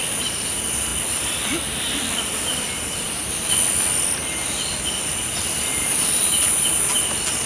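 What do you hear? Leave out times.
Steady insect chorus: a high continuous trill over a lower, rapidly pulsing chirp.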